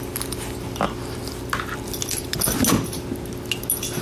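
Dogs making noise: scattered clicks and taps, with a short dog sound about two and a half to three seconds in that is the loudest moment.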